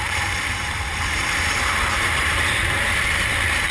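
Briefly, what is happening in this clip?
Wind rushing over the camera microphone during a descent under an open parachute canopy.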